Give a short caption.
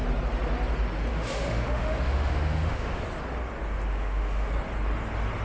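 Street traffic.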